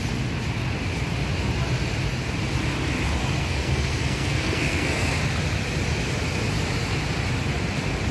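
Steady rumble of road traffic, with wind buffeting the microphone.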